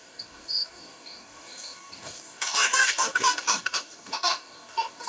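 A baby laughing: a run of quick, breathy giggles that starts about two and a half seconds in and lasts about two seconds.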